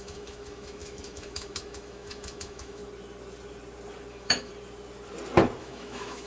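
A metal spoon scraping and tapping against a bowl and a plastic container as frozen gelato is scooped out, in quick small clicks. A sharper knock comes about four and a half seconds in and the loudest one about a second later. A faint steady hum sits underneath.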